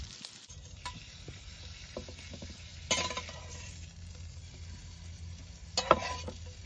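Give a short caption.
Food frying in a pan over a campfire.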